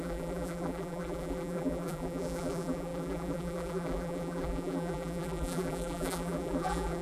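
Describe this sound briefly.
Steady rumble of the Scania K360IB coach's engine and road noise, heard from inside the cabin.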